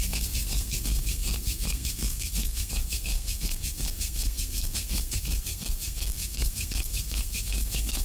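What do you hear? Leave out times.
Wooden reflexology stick rubbing back and forth over an oiled foot sole in quick, even strokes, a rhythmic rasping of stick on skin picked up close on binaural microphones.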